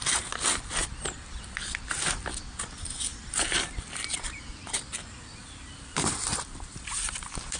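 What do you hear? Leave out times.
Small hand trowel digging into clay soil, making a series of short, irregular scrapes and crunches.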